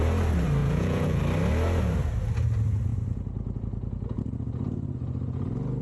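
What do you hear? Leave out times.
Side-by-side UTV engine running under varying throttle, its pitch rising and falling as the throttle is worked.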